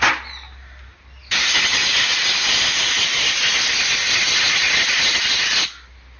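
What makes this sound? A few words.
air blow gun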